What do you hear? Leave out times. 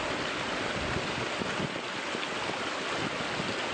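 Mountain river rushing over rocks.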